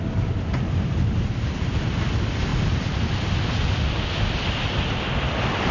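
Fishing boat running fast across a lake: wind buffeting the microphone over rushing water and spray from the hull, a loud, steady rumble with no clear engine note.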